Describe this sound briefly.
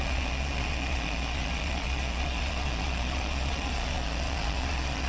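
Fire trucks' diesel engines idling steadily.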